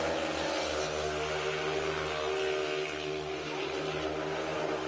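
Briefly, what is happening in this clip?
Speedway motorcycle engines running hard in a race, a dense, steady engine note whose pitch drifts up and down as the machines go round the track.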